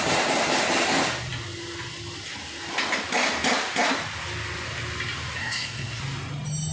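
Workshop noise: a rushing hiss lasting about a second and a half, then a few sharp knocks around the middle, over a low steady hum.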